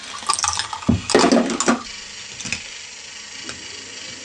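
Plastic K'nex balls clattering and rattling through a K'nex ball-machine lift and its plastic track for about a second and a half, then a few single clicks, over the steady whir of the machine running.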